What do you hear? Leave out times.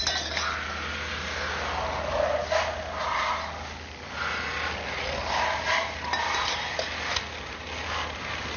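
Stainless steel tumblers clinking and clattering against one another in irregular metallic knocks, over the steady low hum of a polishing lathe's motor.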